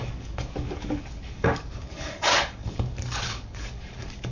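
Tarot cards being handled and spread out across a cloth-covered table: a sharp card tap about one and a half seconds in, then a few soft swishes and small ticks.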